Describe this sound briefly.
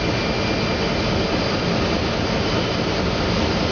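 Steady loud din inside the cab of a 060-DA (LDE2100) diesel-electric locomotive, from its Sulzer diesel engine and running gear.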